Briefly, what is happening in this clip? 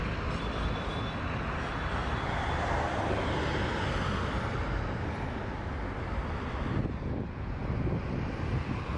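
Road traffic on a wide city avenue: a steady rumble of cars with several vehicles passing, each swelling and fading away.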